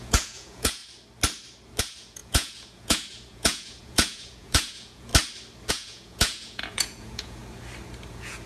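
Hammer striking a farrier's fuller to crease a horseshoe: about a dozen sharp, ringing steel-on-steel blows at about two a second. They stop about six and a half seconds in, with a couple of lighter taps just after.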